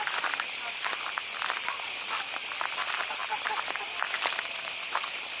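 Cicadas buzzing steadily and high, with scattered irregular clicks and footsteps.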